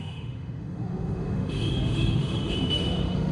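A low, vehicle-like rumble that swells after about a second and then holds steady, with a steady high-pitched whine heard briefly at the start and again for about a second and a half in the middle.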